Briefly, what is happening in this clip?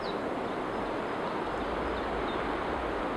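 Forest ambience: a steady rushing background.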